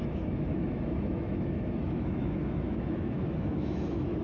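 Steady, even rumble of airliner cabin noise: the drone of the engines and airflow heard from a window seat.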